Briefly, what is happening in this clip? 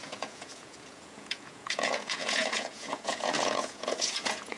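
A kitten scrabbling in a bowl of wrapped candy.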